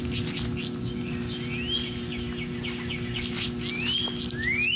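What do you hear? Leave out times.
Dense light clicking and pattering from small backyard animals at a spread of nuts and fruit, with several short rising bird whistles and a steady low hum underneath.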